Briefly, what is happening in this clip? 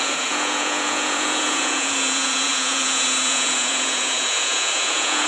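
Electric paddle mixer running steadily, churning rubber granules coated with PU binder in a plastic tub. The motor hum shifts a little in pitch, and the granules make a dense hiss.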